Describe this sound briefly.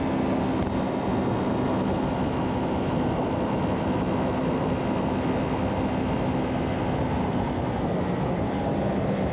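Ducati Hypermotard 939's L-twin engine running at speed on track, under heavy wind rush.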